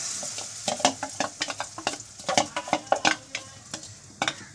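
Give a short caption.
Masoor dal and egg batter sizzling as it is poured into hot mustard oil in a kadai, a loud hiss that fades away.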